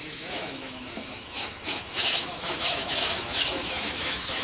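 Jet of water hissing as it sprays onto a car's body panels during a wash, growing louder in surges from about two seconds in as the spray sweeps across the paint.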